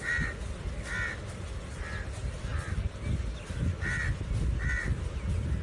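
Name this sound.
crow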